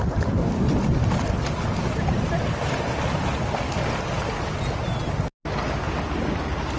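Wind buffeting the microphone over small lake waves lapping against shoreline rocks, a steady rushing noise, broken by a brief dropout a little past halfway.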